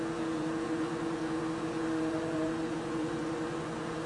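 Steady background hum with a few constant tones over a low hiss, like a fan or electrical hum, unchanging throughout.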